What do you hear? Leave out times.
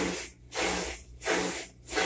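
Whirlpool WTW4800XQ2 top-load washer agitating.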